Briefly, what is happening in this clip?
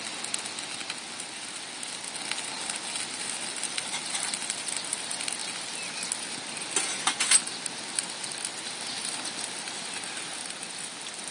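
A small backpacking stove burning its fuel, with a steady sizzling hiss and fine crackling, and a few louder knocks.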